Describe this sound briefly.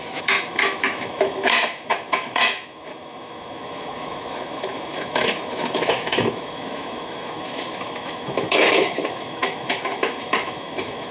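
Scattered light clicks and knocks of a two-tier lazy Susan's wooden shelves and chrome centre pole being handled and fitted into a corner cabinet.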